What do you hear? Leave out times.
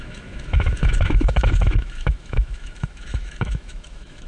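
Mountain bike riding fast over leaf-covered dirt singletrack: irregular thumps, knocks and rattles as the bike and camera mount jolt over bumps, heavier in clusters over rough stretches, over a steady rushing background of riding.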